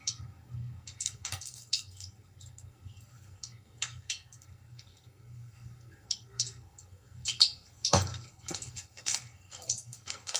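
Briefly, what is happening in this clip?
Scattered clicks and knocks of utensils against a metal kadai.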